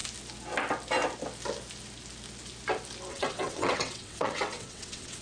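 Chicken patties sizzling in hot lard in a griddle pan, a steady frying hiss, with several short scrapes and clatters scattered through it.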